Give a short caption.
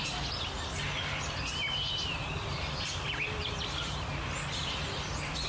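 Birds chirping and calling over a steady low rumble of background noise.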